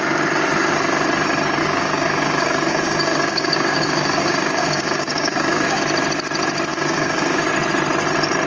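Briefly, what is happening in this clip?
Pillar drilling machine running steadily under load, its twist drill boring into a metal workpiece clamped in a vise: a continuous even motor-and-spindle hum mixed with the noise of the cut.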